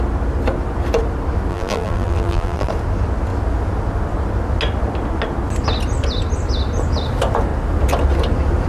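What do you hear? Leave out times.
Scattered light metallic clicks and taps from hands working on a walk-behind power tiller whose engine is not running, over a steady low rumble.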